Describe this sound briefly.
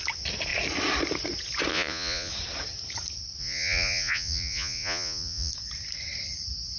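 Hands scooping and sloshing through wet sand and shallow muddy water in irregular splashes and squelches, with a steady high insect drone behind.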